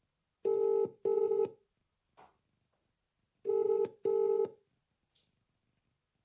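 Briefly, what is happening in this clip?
British telephone ringing tone heard through a phone's loudspeaker.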